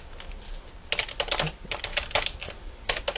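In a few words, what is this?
computer keyboard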